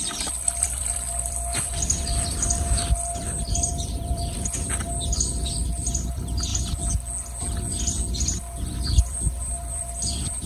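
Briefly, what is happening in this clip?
Birds chirping on and off, with scattered splashes and sloshing in shallow floodwater as gloved hands pull debris from a clogged storm drain. There are a few louder splashes or knocks, and a steady low rumble underneath.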